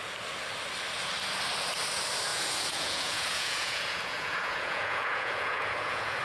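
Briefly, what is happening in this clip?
Airbus A330 jet airliner landing on a wet runway.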